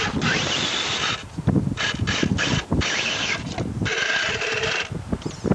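Radio-controlled rock crawler's small electric motor and gears whining in short stop-start bursts as it is driven over rocks, over a steady hiss of outdoor noise.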